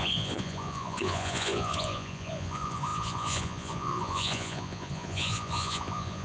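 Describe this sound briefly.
Zebra doves (perkutut) cooing in short repeated phrases throughout.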